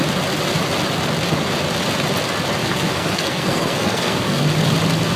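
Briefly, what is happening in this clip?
Car engine running with a steady low hum, heard from inside the car over a steady hiss of heavy rain on the wet street.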